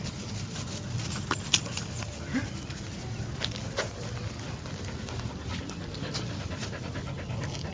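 A village dog panting, with scattered small clicks and knocks from the dogs scuffling at play, the sharpest about one and a half seconds in.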